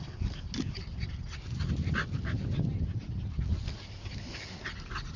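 Dogs at play giving short yips in brief clusters, over a low rumble on the microphone.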